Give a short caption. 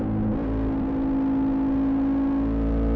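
KTM Duke 200's single-cylinder engine running through an aftermarket SC-Project SC1-R exhaust with a powerbomb header, on the move.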